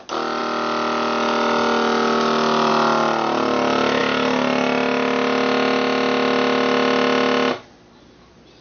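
KitchenAid vacuum sealer's pump running steadily as it draws the air out of a bag of minced pork. Its tone changes a few seconds in as the vacuum builds, and it cuts off suddenly near the end.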